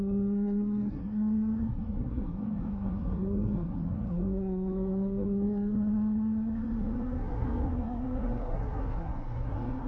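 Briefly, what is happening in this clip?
Straight-six engine of a BMW E36 Spec3 race car at racing speed, heard from inside the stripped cockpit. The engine note climbs through the gears and drops at each shift.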